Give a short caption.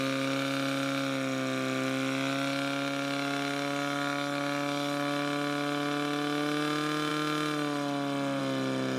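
Portable fire pump's engine running hard, driving water through the attack hoses to the nozzles.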